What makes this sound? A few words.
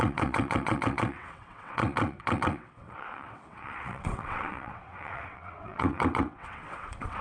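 airsoft gun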